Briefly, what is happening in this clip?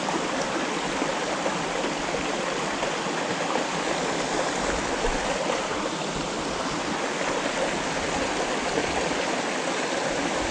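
Small rocky mountain stream running shallow over stones: a steady rush and trickle of water.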